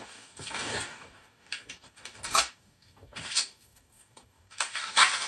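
A plastic carrier bag rustling, then gift-wrapping paper crinkling and tearing in short, scattered bursts as a present is unwrapped.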